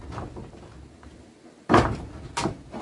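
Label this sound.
wood knocks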